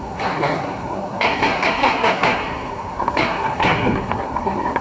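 Quick footsteps crunching on a gritty tiled floor, a run of about six steps at roughly five a second, then a few more scattered steps.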